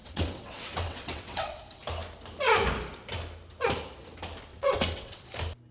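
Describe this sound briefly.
Inline skates striding on a hard tiled floor.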